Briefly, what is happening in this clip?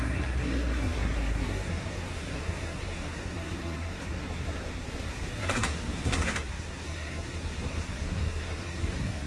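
A bus engine and drivetrain running as the bus drives, heard from inside the passenger saloon.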